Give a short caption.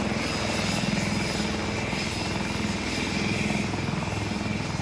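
HAL helicopter's rotors and turbine engines running at takeoff power as it lifts off the runway and climbs away: a steady rotor throb under a high turbine whine.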